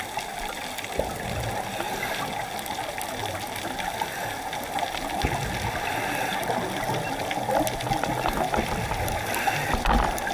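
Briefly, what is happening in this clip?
Underwater sound picked up by a camera in its housing: a muffled, steady water hiss with scattered small clicks and crackles.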